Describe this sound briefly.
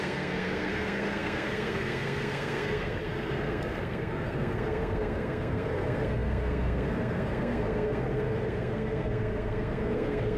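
Supercharged 5.0-litre V8 of a 2016 Jaguar F-Type R, heard from inside the cabin.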